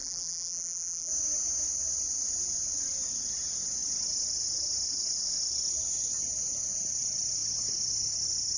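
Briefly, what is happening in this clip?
A steady, high-pitched insect chorus shrilling without a break from the forested hillside.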